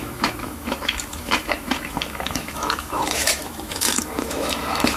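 Crunching and chewing on chocolate-coated Magnum ice cream bars: the hard chocolate shell cracks in many small, irregular crackles, several a second.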